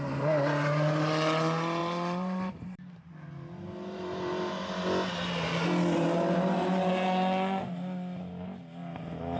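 Historic rally cars' engines accelerating hard, the engine note climbing steadily in pitch; after a brief break about two and a half seconds in, a second car's engine climbs again and falls away near the end.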